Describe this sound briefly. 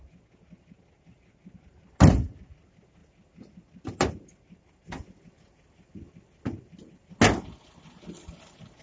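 Heavy metal clunks and knocks from the body of a 1941 Buick Special, its door and hood being worked.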